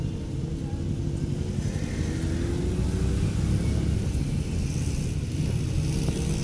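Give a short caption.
Jeepney engine running, heard from inside the packed passenger cabin.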